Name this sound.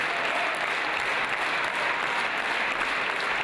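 audience applause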